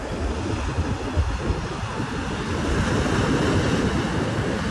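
Ocean surf: small waves breaking and foaming water washing through the shallows, swelling louder about two and a half seconds in as a wave breaks.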